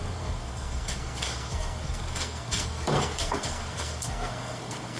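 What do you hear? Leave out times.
Kitchen clatter.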